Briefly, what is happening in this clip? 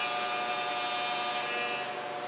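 Milling machine's end mill cutting solid aluminium: a steady whine made of several held tones.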